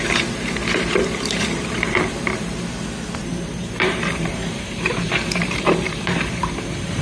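Metal spoon stirring dissolving gelatin in hot water in a plastic bowl: soft sloshing with irregular light clicks and scrapes of the spoon against the bowl, one sharper tap about three and a half seconds in.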